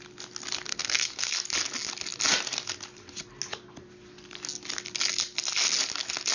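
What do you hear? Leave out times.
Foil wrappers of Pokémon Fusion Strike booster packs being torn open and crinkled by hand, in several bursts of crinkling with short pauses between.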